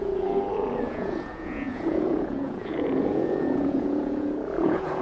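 A colony of Steller sea lions calling, many deep growling calls overlapping one another without a break.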